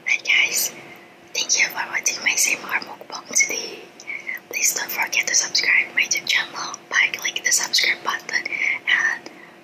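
A woman whispering in short phrases with brief pauses.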